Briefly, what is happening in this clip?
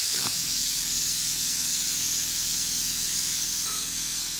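Steady hiss of workshop equipment.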